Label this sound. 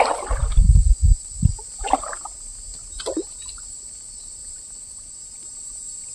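cast net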